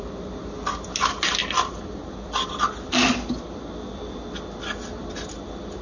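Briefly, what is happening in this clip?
Hand food preparation in a kitchen: scattered scrapes and small clicks.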